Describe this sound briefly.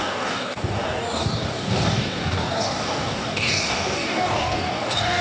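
Basketball being dribbled and bounced on a hardwood gym floor, the thuds echoing in a large hall, with players' voices calling out and occasional high sneaker squeaks.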